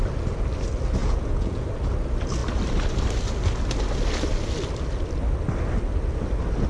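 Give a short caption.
Wind buffeting the microphone over the wash of river water at the shore, with a few short splashes from a hooked steelhead thrashing in the shallows.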